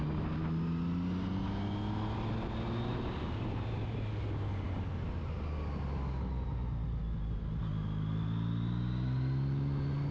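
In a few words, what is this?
motorcycle engine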